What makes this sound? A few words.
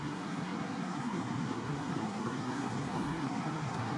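ambient noise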